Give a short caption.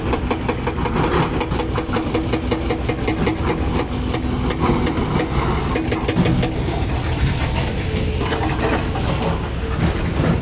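Diesel excavators running.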